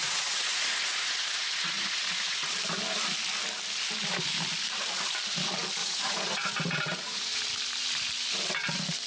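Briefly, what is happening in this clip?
Small red onions and cherry tomatoes sizzling in hot oil in a large metal pot, with a long-handled metal ladle scraping and knocking against the pot as they are stirred.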